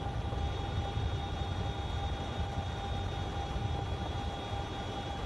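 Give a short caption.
Boeing CH-47 Chinook tandem-rotor helicopter running, with heavy rotor noise.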